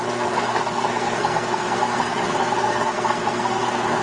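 Metal lathe running at a steady speed, its motor and drive giving an even hum.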